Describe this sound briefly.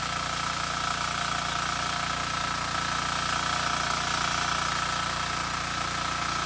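Four-stroke diesel engine of a walk-behind power weeder running steadily under load while its rotary tines till the soil, a constant drone with a steady high whine.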